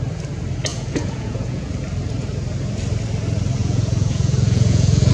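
A motor vehicle's engine droning, growing steadily louder as it approaches. Two short sharp clicks about half a second in.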